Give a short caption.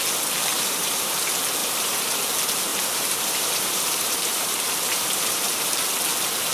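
Steady rain falling, an even hiss of drops on leaves and ground, with a few sharper single drop hits here and there.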